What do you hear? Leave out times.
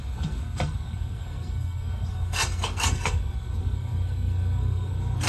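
Four-blade Hunter Original ceiling fan with a PSC motor running steadily, a low whir of motor and moving air.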